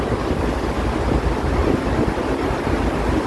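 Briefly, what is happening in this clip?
Steady road traffic noise from cars, vans, a truck and minibuses passing on a city street, with wind buffeting the phone microphone as an uneven low rumble.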